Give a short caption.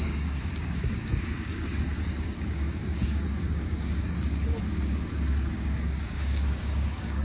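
A steady low rumble that flutters in strength, with no clear pitched sound or sharp knocks over it.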